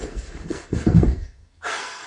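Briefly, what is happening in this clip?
A person's movement on a carpeted floor, with rustling and dull thumps, mixed with effortful breathing and gasps. Later come a few short, separate sharp breaths and sniffs.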